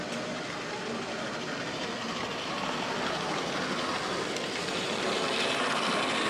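HO-scale model passenger train, a steam locomotive hauling a rake of coaches, running past on the track with a steady noise of wheels and motor. It grows louder about five and a half seconds in as the coaches pass closest.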